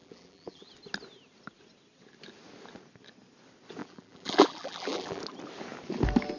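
A zander being released into a calm lake, dropping into the water with a splash about four seconds in. The splash is followed by water noise and a couple of low thumps near the end.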